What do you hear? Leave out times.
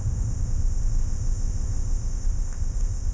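Steady high-pitched insect chorus over a constant low rumble, with a few faint ticks.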